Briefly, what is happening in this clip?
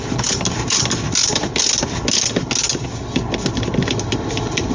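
A ratcheting screwdriver clicking in quick, irregular runs as it backs screws out of the plastic trim under the dash.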